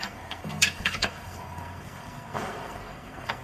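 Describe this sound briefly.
Scattered light clicks and knocks over a faint low hum.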